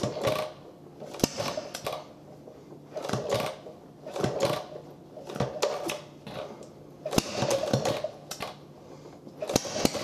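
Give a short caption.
A small Carlisle & Finch hit-and-miss gas engine being spun over by hand at its flywheels.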